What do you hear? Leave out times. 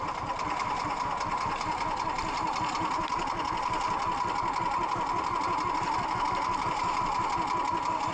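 Engine of a motorized outrigger fishing boat running steadily under way, a fast even chugging with no change in speed.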